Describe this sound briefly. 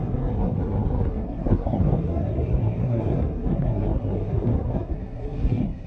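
Airflow buffeting a GoPro's microphone in paraglider flight: loud, gusty wind noise that swells and dips.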